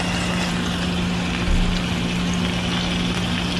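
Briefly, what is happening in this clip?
Thin-sliced beef frying in hot oil with onions and garlic in a nonstick pan.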